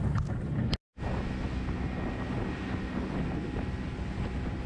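Fishing boat's motor running under way, with wind buffeting the microphone. The sound cuts out for a moment about a second in.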